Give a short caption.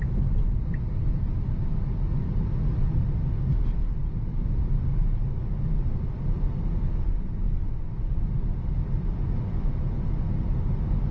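Steady low road and tyre rumble inside the cabin of a 2023 Tesla Model Y Performance cruising on a town road, with no engine note from the electric drive.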